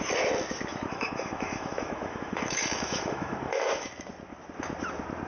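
Baby crawling on a hardwood floor, hands slapping and knocking on the boards, with the sharpest and loudest knock about three and a half seconds in.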